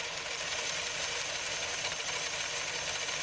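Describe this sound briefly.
RC model paddle steamer's electric drive and machinery running on the bench, a steady mechanical whirr over a low hum.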